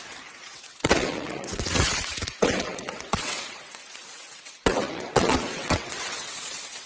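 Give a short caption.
Fireworks going off at close range: a rapid, irregular barrage of bangs and crackling that comes in waves with short lulls between them.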